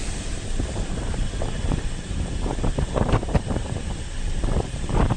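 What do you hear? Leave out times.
Riding noise from a camera on a moving motorcycle: wind rumbling across the microphone over road and engine noise.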